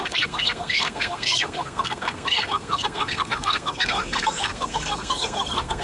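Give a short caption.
Chukar partridge calling.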